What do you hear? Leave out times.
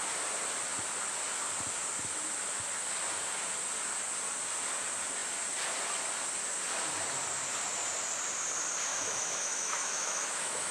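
Polar bear shoving a blue plastic drum along wet concrete and into the pool.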